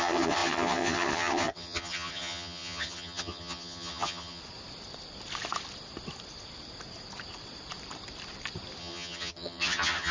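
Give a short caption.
Shallow pond water splashing and sloshing as a homemade lift net is hauled up and dragged through the water, with water pouring off the mesh.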